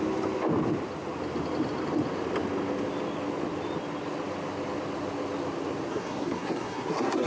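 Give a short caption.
Open safari vehicle driving slowly along a rough dirt track: a steady engine hum with road and body noise.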